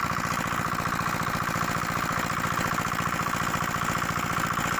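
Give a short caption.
4 HP R170A single-cylinder diesel engine running steadily under load, driving a water pump.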